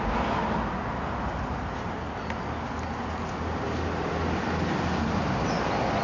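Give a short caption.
Road traffic in the background.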